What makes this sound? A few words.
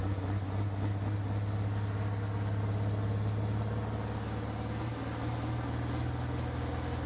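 engine exhaust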